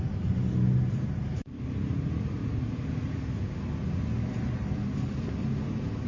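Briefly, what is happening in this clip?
A motor vehicle's engine running steadily, a low hum with a droning tone.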